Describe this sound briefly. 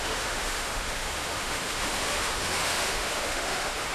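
Rough inlet water splashing and churning around a small powerboat, with wind buffeting the microphone.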